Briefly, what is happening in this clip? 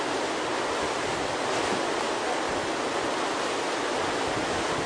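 Steady rushing of whitewater pouring through a river play hole, an even, unbroken noise.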